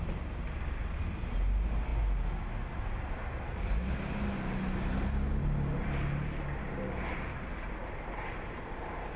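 Street traffic: car engines running with a steady low rumble, mixed with wind noise.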